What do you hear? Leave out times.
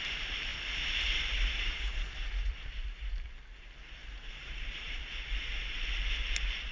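Downhill mountain bike descending a dirt trail: wind buffeting the helmet camera's microphone over the rattle of tyres and bike, with a few sharp knocks over bumps.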